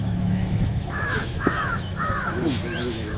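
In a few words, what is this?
crow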